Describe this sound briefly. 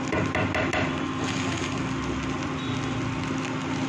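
A spatula tapped against the rim of a frying pan while jeera rice is being mixed.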